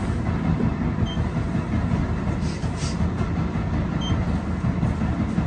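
Steady low rumble of running machinery, with two short faint beeps about three seconds apart.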